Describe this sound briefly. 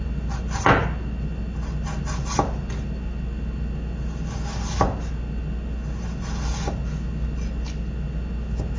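Large kitchen knife slicing through fresh ginger root onto a wooden cutting board.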